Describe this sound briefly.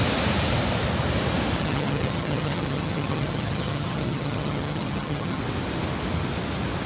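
Heavy storm surf breaking and churning over a rocky shore.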